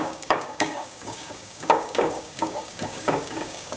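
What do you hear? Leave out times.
A spatula stirring sliced onions, shallots and dried red chillies in a frying pan: a steady run of clicks and scrapes against the pan over the sizzle of the onions sautéing in oil.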